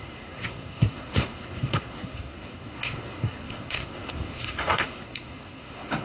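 Scattered small clicks and taps of a disassembled Nokia C2-01 mobile phone's plastic frame and circuit board being handled, set down on a silicone work mat and picked at with steel tweezers, with two brief scraping rustles about three and four seconds in.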